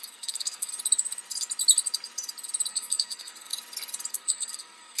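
Flat hand file rasping in quick back-and-forth strokes over a fresh weld where a steel ring is joined to an auger bit, smoothing the rough weld bead. The filing stops shortly before the end, followed by a single sharp click.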